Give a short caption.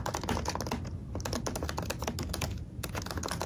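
Typing on a MacBook laptop keyboard: rapid key clicks in runs with short pauses.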